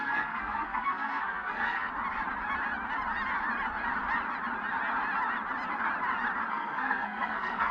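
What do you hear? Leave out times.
Large flock of Ross's geese calling all at once, an unbroken chorus of overlapping honks and cackles at a steady level.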